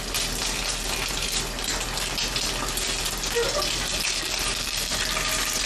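An egg sizzling as it fries in a pan, with a wooden spatula scraping and tapping against it now and then.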